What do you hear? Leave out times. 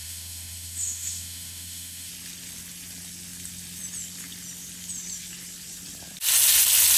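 Flour-coated fish frying.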